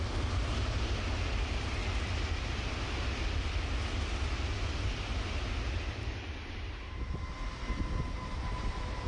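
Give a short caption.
A train passing at high speed: a loud, continuous rush of rail and air noise.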